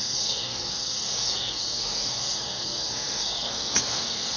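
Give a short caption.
Steady, high-pitched insect chorus, pulsing in slow waves.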